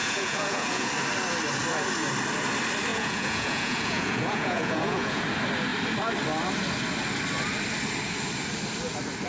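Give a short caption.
Small twin turbine jet engines of a radio-controlled A-10 Thunderbolt model running on the ground.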